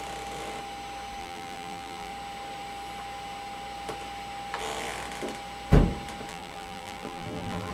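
Desktop computer fan running during the first boot after a graphics card install, with a steady high whine; it is very annoying. There is a rustle about five seconds in and a single thump just after, and from about seven seconds the fan noise grows louder and rougher.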